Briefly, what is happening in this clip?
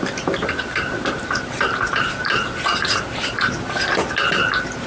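A kitten eating from a bowl: irregular wet clicks and crunches of chewing.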